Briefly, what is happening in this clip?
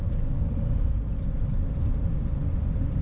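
Vehicle road noise at highway speed, heard from inside the cab: a steady low rumble of tyres and engine with a faint constant hum.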